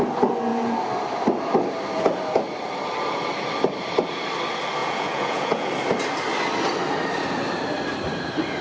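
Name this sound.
tram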